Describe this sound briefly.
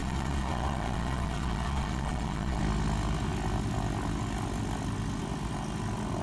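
Vintage WWII fighter piston engines idling steadily on the ground during warm-up, with a propeller turning over.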